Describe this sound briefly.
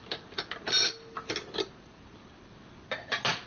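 Small metal parts of an Elna Lotus sewing machine being taken off by hand: scattered metallic clicks and clinks as the presser foot, needle and steel needle plate come off.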